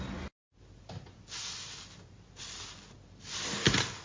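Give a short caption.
Slime being squeezed and pressed by hand.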